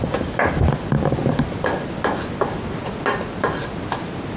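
Wooden spoon knocking and scraping against a nonstick frying pan as the contents are scraped out: a string of irregular light clicks, with one louder knock near the end.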